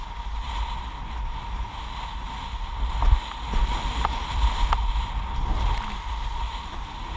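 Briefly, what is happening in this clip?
Windsurf board planing fast over choppy sea in strong wind: heavy wind buffeting on the camera microphone over the rush of water and spray, with a steady hum and occasional sharp knocks as the board slaps the chop.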